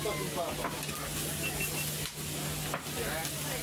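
Food sizzling on a hot grill, a steady hiss broken by a few sharp clicks, with voices chattering in the background.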